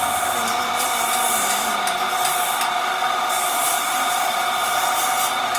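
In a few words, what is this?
lathe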